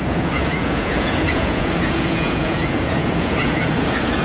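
Autorack freight cars rolling past close by: a steady, loud rumble and rattle of steel wheels on the rails, with a few brief high wheel squeaks.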